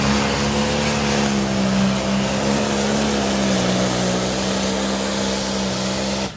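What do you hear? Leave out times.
John Deere pulling tractor's diesel engine running flat out under load as it drags a weight-transfer sled, a loud steady drone that wavers slightly in pitch.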